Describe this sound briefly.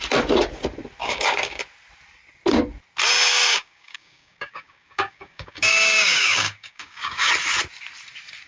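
A power drill run in three short bursts.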